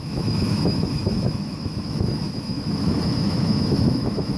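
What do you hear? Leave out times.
Passenger train running, with irregular clacks from the wheels over the track.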